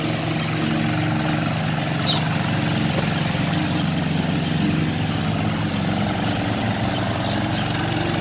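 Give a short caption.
Steady low engine drone with an even hum, from a motor or aircraft, with a few brief faint high chirps over it.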